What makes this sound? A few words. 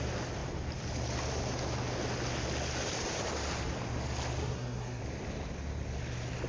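ocean surf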